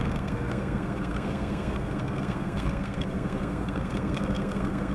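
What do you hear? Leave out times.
Car engine and tyre noise heard from inside the cabin while driving on a wet road.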